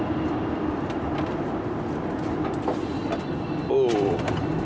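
Steady road and engine noise inside a moving vehicle's cab, with scattered light clicks and rattles. A brief voice cuts in about four seconds in.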